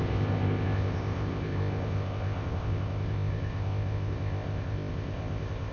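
A steady low mechanical hum over a constant even hiss, unchanging throughout.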